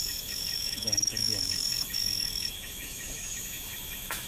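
An insect trilling at a high pitch in short, evenly spaced bursts that stop about two and a half seconds in. Faint low voices and a single sharp click near the end.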